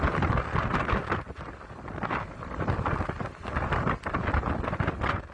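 Gusty storm wind buffeting the microphone in loud, irregular rumbling gusts that ease about a second in, rise again, then fall off near the end.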